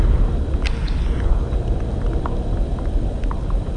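Rain falling, with a steady low rumble of wind buffeting the microphone and scattered light taps.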